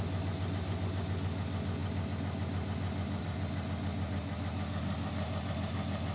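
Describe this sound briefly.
A 1990 Ford F-150's fuel-injected 302 (5.0-litre) V8 idling steadily, an engine the owner calls really tired.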